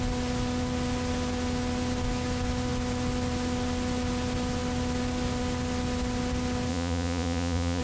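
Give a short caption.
Blank, unrecorded stretch of a digitised cassette tape.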